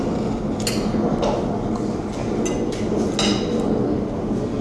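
Cutlery clinking against a dinner plate as food is eaten: a few short, light clinks, the clearest about three and a half seconds in, over a faint steady hum.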